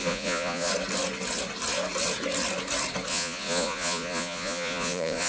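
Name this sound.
spray bottle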